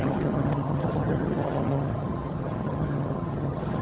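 Steady low rumble of a crowded room, with faint, indistinct voices murmuring in the first second or so.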